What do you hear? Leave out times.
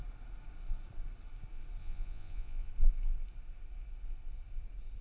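Wind rumbling and buffeting on the microphone of a riding cyclist's action camera, over road and traffic noise from the street.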